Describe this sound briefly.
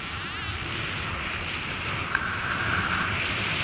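A paraglider's variometer beeping in runs of short, quick, rising-pitched chirps, which signals that the glider is climbing. The beeps pause now and then. Wind rushes on the camera microphone throughout.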